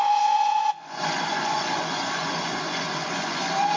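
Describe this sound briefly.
GWR 2884 class steam locomotive blowing off steam from its safety valves.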